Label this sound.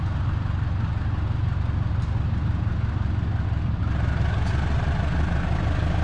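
diesel locomotive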